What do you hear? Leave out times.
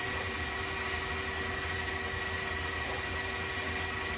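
Okuma ES-L6 CNC lathe running steadily, a constant low hum with a steady high whine over it.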